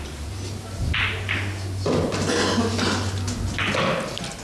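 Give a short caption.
Pool hall background sounds: scattered knocks and clicks.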